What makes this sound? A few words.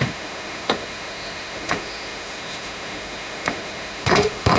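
knocking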